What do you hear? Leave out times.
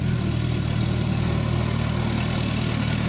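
Vintage tractor engine idling steadily, loud and close.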